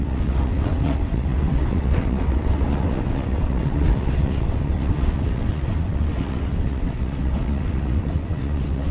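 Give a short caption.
Goods train of open-top steel box wagons rolling past close by: a steady rumble of steel wheels on rail with rapid clickety-clack over the rail joints.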